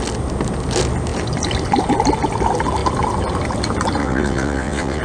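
Water poured from a plastic bottle into a glass, the pouring tone rising steadily in pitch as the glass fills, with a few light clicks of the bottle against the glass.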